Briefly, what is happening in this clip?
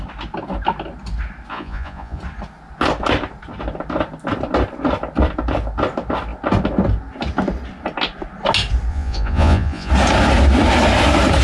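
Hand work fitting nuts to the bolts of a swivel-seat base: scattered clicks and knocks.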